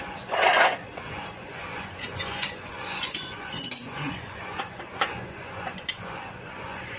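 Metal hand tools clinking and tapping as a socket and extension bar are handled and fitted on the CVT cover bolts of a Suzuki Address scooter, with a louder metallic rattle about half a second in and scattered short clinks after.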